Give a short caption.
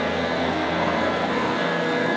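Diesel multiple unit engines running at a station.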